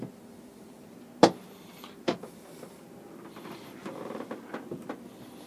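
Galley sink's countertop cover being lifted off and set aside: two sharp knocks about a second apart, then a run of lighter clicks and taps as it is handled.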